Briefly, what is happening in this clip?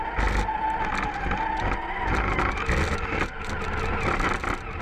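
Radio-controlled truck's electric motor whining at a steady high pitch under throttle as the truck ploughs through deep snow.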